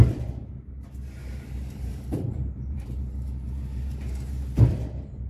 Sound effects > Objects / House appliances
DOORAppl-Samsung Galaxy Smartphone, CU Grill, Open, Close Nicholas Judy TDC
A grill door opening and closing.
close, door, foley, grill, Phone-recording